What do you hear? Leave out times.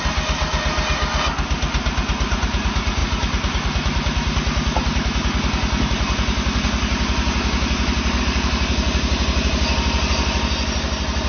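Engine-driven band sawmill running and cutting a sengon (albizia) log: the engine beats steadily under the hiss and whine of the blade going through the wood.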